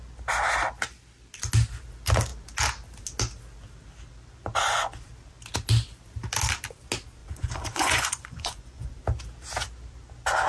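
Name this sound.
highlighter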